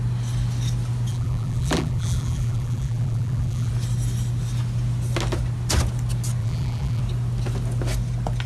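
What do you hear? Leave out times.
Soft rubbing and handling sounds with scattered small clicks as a rag works linseed oil into a walnut saw handle.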